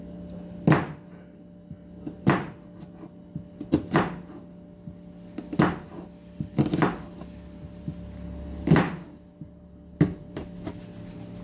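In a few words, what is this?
knife chopping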